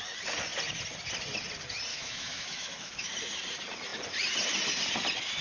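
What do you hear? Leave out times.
Radio-controlled monster trucks racing on dirt, their electric motors and gears whining.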